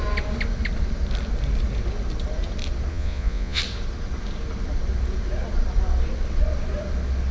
站前路, Taimali Township - Square outside the station
Square outside the station, Station Message Broadcast, Traffic sound, gecko, Dog barking, People walking in the square, birds sound
Taitung County, Taimali Township, 站前路2號, 15 March 2018